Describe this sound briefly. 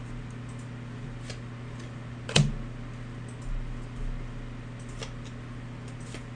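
Panini Elite basketball trading cards being handled: a few soft clicks and taps as a stack of cards is picked up and flipped through.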